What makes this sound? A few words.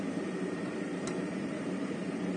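ladle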